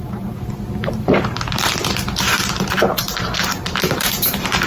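Foil drink pouch crinkling in the hands as it is squeezed and drunk from: faint, irregular crackles starting about a second in.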